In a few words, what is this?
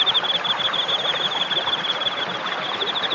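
cricket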